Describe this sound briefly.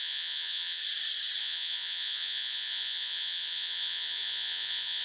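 Insects droning in chorus: a continuous, even, high-pitched buzz with no breaks.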